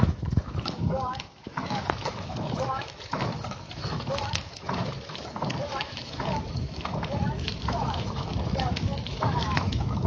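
Bicycle rattling and jolting over a gravel path: a constant run of irregular clicks and knocks with a rough crunching noise underneath.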